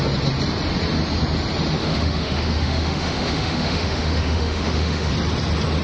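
Muddy floodwater rushing past in a fast torrent, carrying rocks and debris, with a loud, unbroken rushing noise and a steady low hum underneath.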